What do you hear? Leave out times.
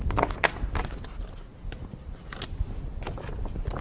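Irregular light clicks and taps over a low background rumble, with no speech.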